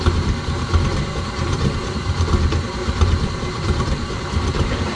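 KitchenAid stand mixer running steadily with a low hum, creaming butter-free wet ingredients and sugar in its bowl.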